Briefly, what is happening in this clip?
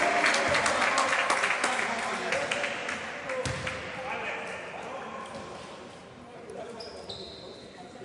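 Basketball being dribbled on a hardwood court, with repeated ball bounces and players' and coaches' shouts echoing in a large sports hall.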